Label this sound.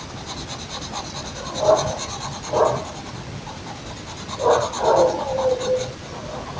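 marker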